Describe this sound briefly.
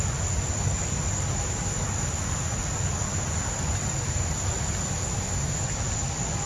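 Outdoor ambience: a continuous high-pitched insect drone over a low rumble.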